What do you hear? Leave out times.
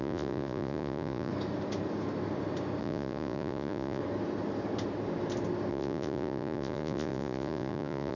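JR Shikoku 2700 series diesel limited express heard from inside the passenger cabin as it pulls away and gathers speed. Its engines and running gear make a steady drone, with engine tones that shift and rise as it accelerates. A few light clicks come in the later part.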